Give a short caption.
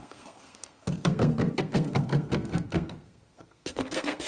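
Plastic air-cushion packing bags crinkling and rustling in irregular bursts as a kitten and a hand move among them in a cardboard box.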